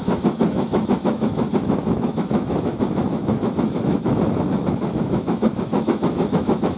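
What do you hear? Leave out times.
BR Standard Class 4 2-6-4T steam tank locomotive working a train at speed, its exhaust beating in a fast, steady rhythm over the wheels running on the rails.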